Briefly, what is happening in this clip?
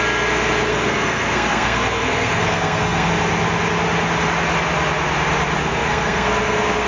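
Steady loud hum of ship's engine-room machinery, several constant tones over a noisy rush.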